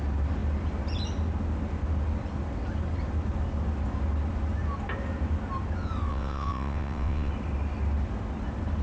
Balls Head Reserve, Balls Head Drive, Waverton NSW, Australia - Balls head lookout - morning on the harbour
Recorded with 4060s hanging from the guard rail at the lookout point of this reserve.. the harbour and city are a bustling backdrop to this beautiful location - DPA 4060s, custom preamps, H4n